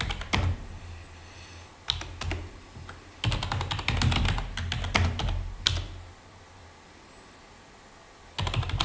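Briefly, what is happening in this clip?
Typing on a computer keyboard in bursts of keystrokes.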